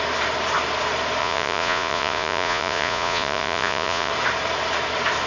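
Steady mechanical hum, like a computer fan or other room machinery, with faint scattered ticks every half second to a second.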